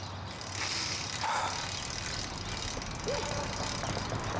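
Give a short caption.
A bicycle being wheeled along a pavement, with faint outdoor background and birds chirping now and then.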